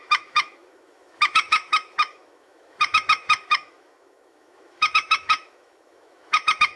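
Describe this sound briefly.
Recorded lure call of a wetland rail, the kind played to draw paddy-field birds to nets.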